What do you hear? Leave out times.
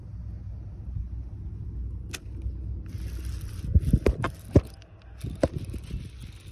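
Wind rumbling on the microphone, with a run of sharp clicks and knocks and two stretches of hiss as a fishing rod and reel are handled.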